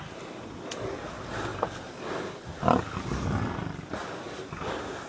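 Lions growling as they feed on a Cape buffalo. The rough growls come irregularly, with one louder, sharper outburst about two and a half seconds in.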